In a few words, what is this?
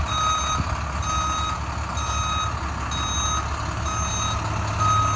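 school bus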